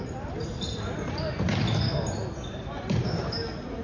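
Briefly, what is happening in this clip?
Basketball bouncing on a hardwood gym floor, with short high sneaker squeaks and players' shouts echoing in the gym.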